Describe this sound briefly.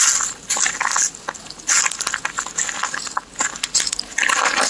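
Irregular crunching footsteps on a gravelly trail strewn with dry leaves and twigs.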